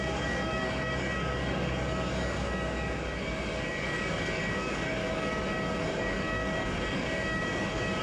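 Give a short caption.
Parked Airbus A321neo's auxiliary power unit running at the gate: a steady turbine whine with several high held tones over a broad rumble.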